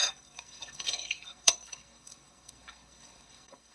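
Kitchen knife cutting a hotteok on a ceramic plate: short scrapes of the blade through the pancake and against the plate at the start and again about a second in, with one sharp clink of metal on the plate shortly after.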